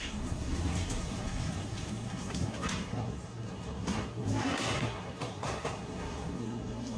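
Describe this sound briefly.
Rustling and knocking of a handheld camera carried against clothing while walking.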